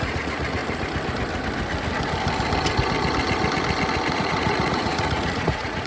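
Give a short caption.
A Lister stationary engine running steadily with an even, rapid beat as it belt-drives a small generator, with a steady thin hum over the beat.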